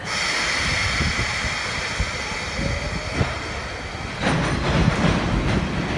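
EF65 electric locomotive starting a freight train: a steady hiss sets in suddenly just after the start. About four and a half seconds in, a heavier rumble with clanks begins as the train starts to move.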